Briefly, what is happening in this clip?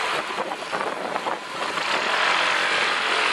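Honda motor scooter riding through rain and standing floodwater on the road: a steady rushing noise of tyres spraying water, with wind on the microphone.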